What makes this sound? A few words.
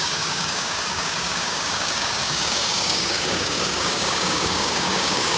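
waterfall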